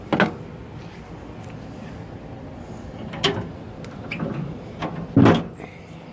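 Metal clanks from handling barbecue tongs at a charcoal grill, then the grill's metal lid banging shut about five seconds in, the loudest knock.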